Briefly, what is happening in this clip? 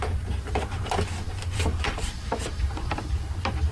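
Scattered light knocks, taps and rubbing as a platform's vertical side panel is pushed and worked into place by hand against a Jeep's interior trim, around a rubber grommet, over a steady low hum.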